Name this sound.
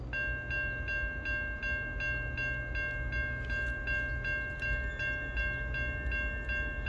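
crossing bell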